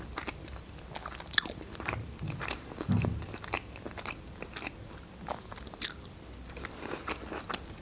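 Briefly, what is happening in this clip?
A person chewing a mouthful of Philadelphia sushi roll: a long run of small, irregular mouth clicks and smacks.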